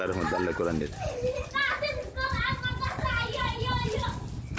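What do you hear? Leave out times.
Several children shouting and calling out over one another.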